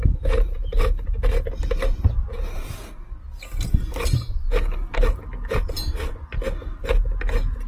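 A worn, rusted Land Rover spare tire carrier winch turned by hand gives a rasping, scraping rub with a run of irregular clicks. Its winding mechanism is broken and it no longer works.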